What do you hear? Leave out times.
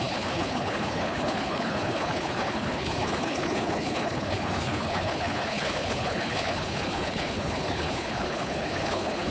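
Freight train's tank cars and covered hoppers rolling past close by: steady, loud noise of steel wheels running on the rails, unbroken throughout.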